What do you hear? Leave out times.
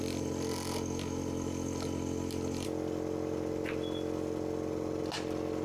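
Steady mechanical hum of laboratory equipment.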